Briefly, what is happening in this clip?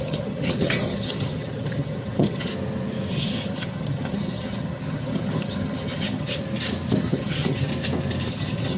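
A sheet of A4 printer paper being handled and folded by hand: faint rustling swishes as the paper is moved and creased, with a few sharp clicks as folds are pressed down against the tabletop.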